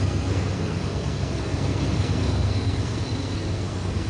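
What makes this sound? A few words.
freight train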